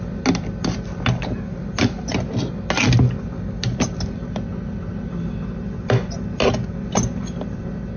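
Rice paddle scraping and tapping against a rice cooker's inner pot while fluffing cooked rice: irregular knocks and short scrapes, the sharpest about five and a half seconds in, over a low steady hum.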